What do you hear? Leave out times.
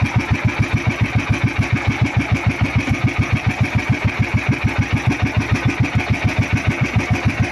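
Outrigger boat's small engine running steadily, an even rapid chugging with no change in speed.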